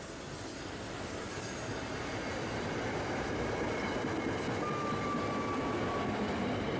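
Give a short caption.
SEPTA Silverliner II and IV electric multiple-unit commuter train passing close by, its running noise building as it approaches and falling off as it clears.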